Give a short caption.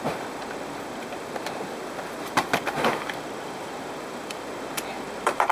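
Plastic clicks and snaps of a game controller's shell being pried and pulled apart by hand.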